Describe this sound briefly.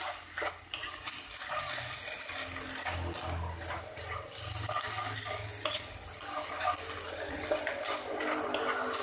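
Wooden spatula scraping and stirring minced chicken breast around a nonstick frying pan, with a steady sizzle from the meat frying in oil as it cooks down nearly dry.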